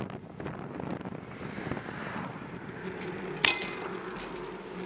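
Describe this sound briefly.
Ride noise from a bicycle on a windy road: wind buffeting the microphone and the bike and camera mount rattling over the pavement.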